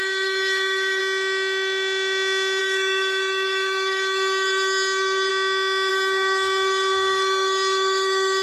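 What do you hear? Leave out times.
Civil-defence siren sounding the Austrian 'Warnung' (warning) signal as a test: one loud, steady, unbroken tone that neither rises nor falls. This is part of the three-minute continuous tone that warns of an approaching danger.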